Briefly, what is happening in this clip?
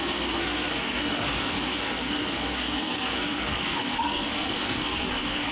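Steady background hiss with a low hum.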